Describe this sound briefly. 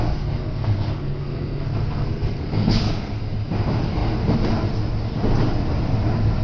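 Electric commuter train pulling away and running along the line, heard from inside the carriage: a low steady hum and rumble of the wheels on the rails.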